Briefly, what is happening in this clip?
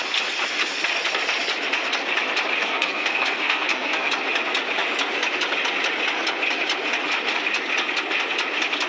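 GWR 1366-class pannier tank steam locomotive 1369 running along the line, heard from its cab: a steady mix of exhaust, wheel-and-rail clatter and rushing air.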